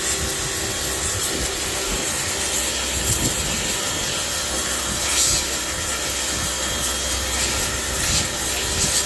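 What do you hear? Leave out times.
Pressure washer running steadily, its water jet hissing against wooden deck boards.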